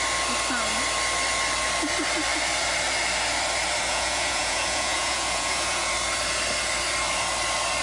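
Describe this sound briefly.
Handheld hair dryer blowing steadily with a thin whine.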